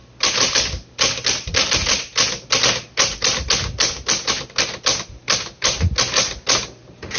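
Adler J2 manual typewriter typing: type bars striking the paper in a steady run of keystrokes, about three a second. Near the end comes a longer rasping sound of about half a second.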